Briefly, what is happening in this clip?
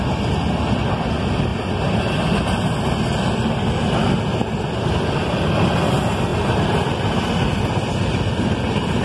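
Passenger train's coaches rolling past along the track, a steady rumble. Wind on the microphone.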